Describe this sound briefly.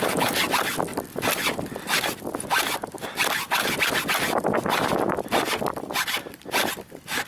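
Hand hacksaw sawing back and forth through asphalt shingles and wood, in quick rasping strokes with a few short pauses.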